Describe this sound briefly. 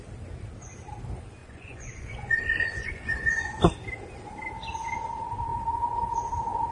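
Birds calling outdoors.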